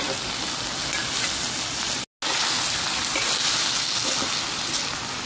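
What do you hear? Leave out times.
Chopped hill ridge gourd and other vegetables sizzling in hot oil in a kadhai while being stirred continuously, the metal ladle scraping and clicking against the pan.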